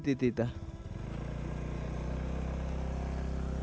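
Motorcycle engine idling with a steady, low, even hum, starting about a second in after a few spoken words.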